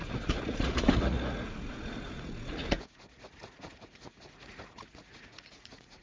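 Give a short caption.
Mountain bike riding over rough dirt trail with roots: tyre noise and clattering knocks from the bike.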